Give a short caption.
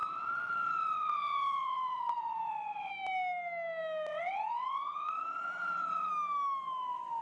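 Sirens of fire rescue trucks responding: a fast, rapidly repeating yelp.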